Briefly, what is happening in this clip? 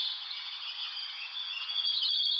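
A bat squeaking while held in the hand.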